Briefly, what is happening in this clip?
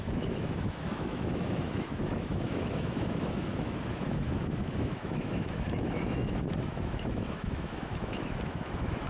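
Wind buffeting the microphone in uneven gusts, a low rumble throughout.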